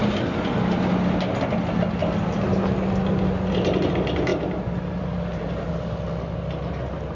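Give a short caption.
Tractor pulling a Brantner Power-Tube trailer driving close past, its engine running with a steady hum.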